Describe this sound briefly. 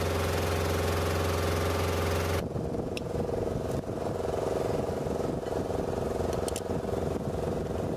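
Engine of a bomb-loading lift truck running steadily. Its pitch and level change abruptly several times.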